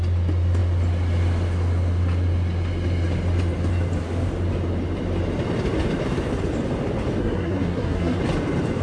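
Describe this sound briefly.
MBTA commuter rail trains passing at speed.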